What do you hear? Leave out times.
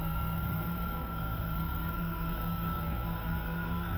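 Tormach PCNC 440 CNC mill running its toolpath, a 1/32-inch end mill cutting under flood coolant.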